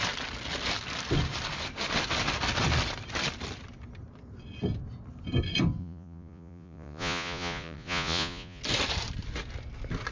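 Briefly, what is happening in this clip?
Plastic bag crinkling and rustling in two long stretches, with a few sharp knocks, as a new cross-drilled brake rotor held through the bag is fitted onto the wheel hub.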